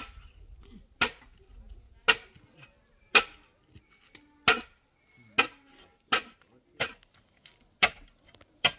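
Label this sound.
chopping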